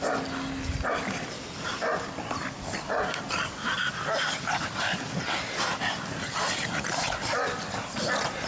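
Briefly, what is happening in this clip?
Young dogs at play, giving many short, irregular yaps and barks.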